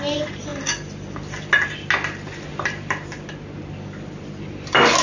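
A spatula tapping and scraping sugar off a serving bowl into an aluminium cooking pot of milk, with a few light taps. About five seconds in there is one loud knock with a ringing tail.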